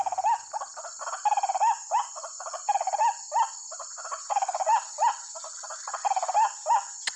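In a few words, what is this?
waterhen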